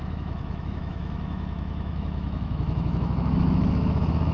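2020 Harley-Davidson Street Bob's Milwaukee-Eight V-twin running through a Miller aftermarket exhaust while riding at low speed, a deep steady beat that grows louder about three seconds in. The speaker calls the sound really good. This is the restricted 48 PS version.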